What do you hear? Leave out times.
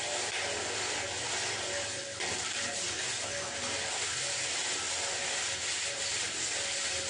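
Wet, shampoo-lathered long hair squelching and rubbing as it is squeezed and worked between the hands and massaged at the scalp.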